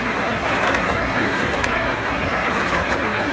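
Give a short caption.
Lionel O-scale Visionline Big Boy model locomotive and passenger cars running steadily on the layout track.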